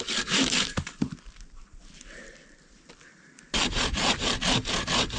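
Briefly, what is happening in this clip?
Hand saw cutting through a dry log in steady, rapid back-and-forth strokes.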